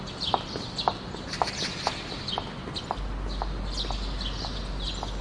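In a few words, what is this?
footsteps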